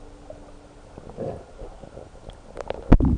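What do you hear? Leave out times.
Scattered small clicks and water sloshing at the waterline.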